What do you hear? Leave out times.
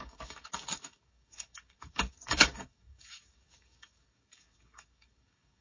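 Hands handling paper gift tags and ribbon scraps on a cutting mat: scattered rustles and light taps.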